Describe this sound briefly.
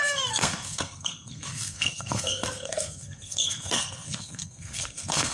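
Badminton doubles rally.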